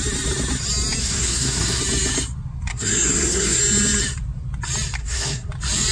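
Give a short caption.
Small electric motors and plastic gearing of a Huina 1554 RC bulldozer whirring in several start-stop bursts as its blade is lowered and raised.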